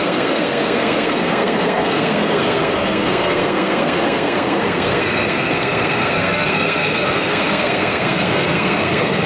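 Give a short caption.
Steady jet noise from F-35 Lightning II fighters, each with a single Pratt & Whitney F135 afterburning turbofan, flying overhead.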